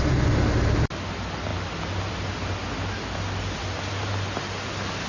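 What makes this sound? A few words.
rain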